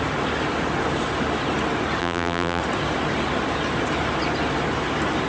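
Large ventilation fans of an enclosed poultry shed running: a steady machine drone with a low hum underneath.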